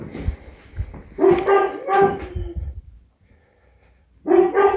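A dog barking in two bursts of about three barks each, the first about one and a half seconds in and the second near the end, with a few low thumps before the first burst.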